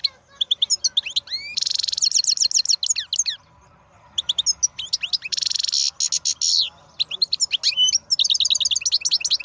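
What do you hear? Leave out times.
Wild-caught European goldfinch singing: phrases of fast twittering, trills and rapidly repeated notes in loud bursts, broken by short pauses.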